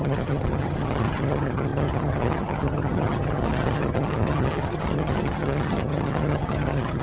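A motorcycle riding at a steady speed: constant wind rush and road noise with the engine running underneath. No changes in speed or pitch.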